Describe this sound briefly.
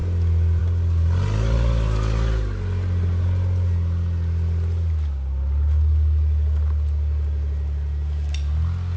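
Jeep engine running at low crawling revs as the Jeep climbs a rocky, snow-covered trail. The throttle is blipped, so the revs rise and fall back a few times.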